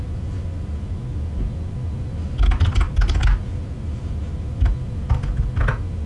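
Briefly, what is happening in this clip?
Computer keyboard being typed on in short bursts of a few keystrokes, with pauses between them.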